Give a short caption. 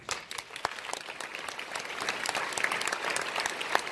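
Audience applause.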